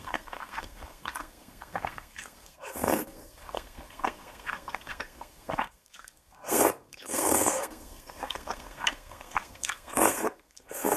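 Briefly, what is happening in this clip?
Close-miked eating of a cream pasta: the noodles are slurped in several loud bursts, with wet chewing and small mouth clicks between.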